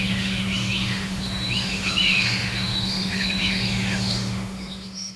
Kastre retirement centre, Estonia, birds in the park
starlings, birds, park, spring